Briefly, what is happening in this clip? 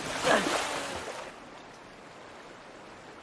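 Sea water splashing and surging as a huge monster's body crashes into it, dying down to a steady wash of waves.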